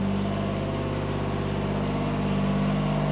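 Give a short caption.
John Deere 332 garden tractor's 16 hp three-cylinder Yanmar diesel engine running steadily as the tractor is driven in, growing louder.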